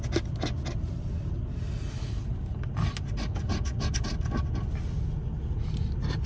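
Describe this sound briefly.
A coin scratching the coating off a paper scratch-off lottery ticket: quick rasping strokes in three bursts, with short pauses between them.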